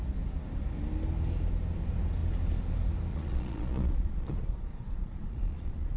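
Steady low rumble of a car driving along a city street, heard from inside the car: engine and tyre noise on the road.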